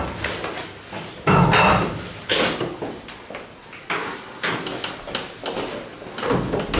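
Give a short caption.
People getting up and moving about.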